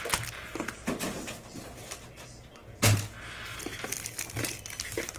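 Hands handling foil-wrapped trading-card packs and their cardboard box, with soft rustles and light knocks as the packs are pulled out and stacked on a table. A sharp thump comes a little under three seconds in.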